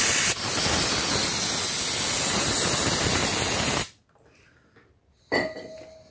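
Aerosol spray can spraying the transmission case: a short hiss, then a long even spray of about three and a half seconds that stops abruptly.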